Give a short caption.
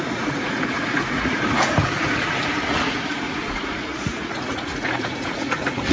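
Liquid gravy simmering and bubbling in a wok while it is stirred with a wooden spatula, with scattered light knocks of the spatula against the pan.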